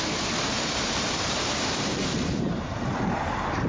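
Small waterfall on a stream rushing over rock ledges, a loud steady hiss. About two and a half seconds in it cuts off abruptly, giving way to a lower, uneven rumble.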